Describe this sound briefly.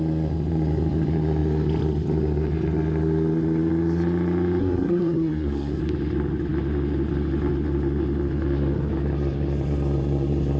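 Fourth-generation Toyota Supra's engine idling, loud.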